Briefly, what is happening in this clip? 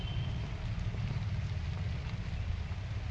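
Light rain falling, a steady hiss over a low steady hum.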